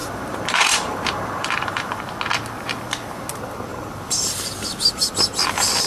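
Scattered sharp clicks close to the microphone, with a louder rustle about a second in and a stretch of soft rustling near the end. The sounds come from a kitten moving about and eating dry food from a plastic tub while a hand strokes its fur.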